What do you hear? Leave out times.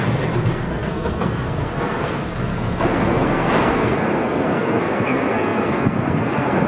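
Continuous urban background noise with no clear single source: a steady rumble and hiss.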